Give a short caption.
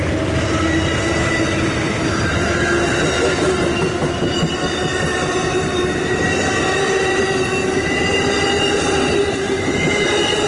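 Amtrak Empire Builder passenger train passing close by. The diesel locomotive's horn sounds a short blast.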